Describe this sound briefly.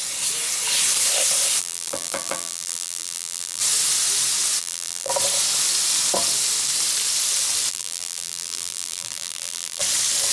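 Sliced onions frying and sizzling in browned pan drippings in a nonstick frying pan, stirred with a wooden spatula that knocks against the pan several times.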